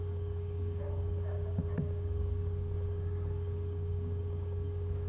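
Steady electrical hum with a constant tone over it. A computer mouse clicks twice in quick succession about two seconds in.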